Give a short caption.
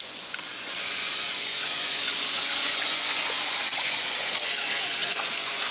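Water churning and trickling as a radio-controlled carp bait boat runs out across a lake.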